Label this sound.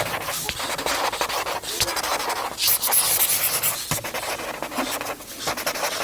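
marker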